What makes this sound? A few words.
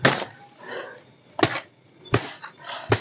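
machete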